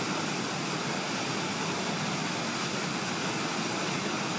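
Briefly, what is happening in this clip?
Steady rush of whitewater from tidal rapids, the water of a fast tidal current breaking over a standing wave.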